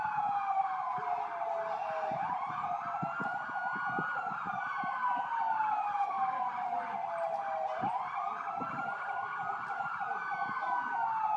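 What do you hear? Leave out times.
Several emergency-vehicle sirens wailing together, out of step with one another: each rises, holds high.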